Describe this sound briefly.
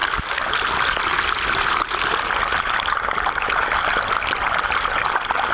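Water rushing steadily through an Eldorado sluice box, heard from a camera held in the flow inside the sluice: a loud, unbroken rush.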